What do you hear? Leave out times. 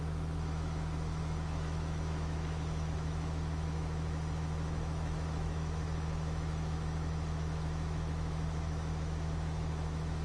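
Diesel engine of a large mobile crane running steadily under load with a low, even hum.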